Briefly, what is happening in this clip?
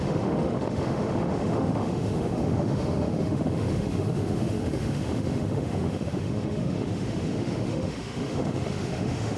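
Wind noise buffeting a motorcycle rider's headset microphone while riding in traffic: a loud, steady rumble.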